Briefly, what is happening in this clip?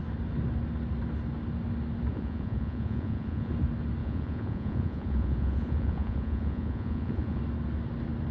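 Steady road and engine noise heard from inside a moving car's cabin, mostly low rumble.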